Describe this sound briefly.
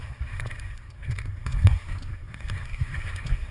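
Skis scraping and chattering over packed snow and moguls, with wind rumbling on the microphone. Scrapes come and go in uneven surges, and there are a few sharp knocks.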